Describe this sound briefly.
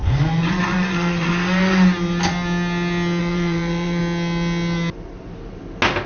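The small electric motor of a 3D-printed coffee mixer spins a whisk in a glass of coffee, whipping it into foam.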